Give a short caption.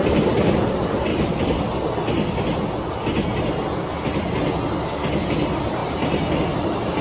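Freight train of container wagons passing on a steel girder bridge: a loud, steady rumble with wheels clattering over rail joints.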